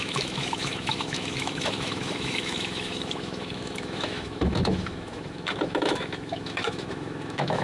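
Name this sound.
water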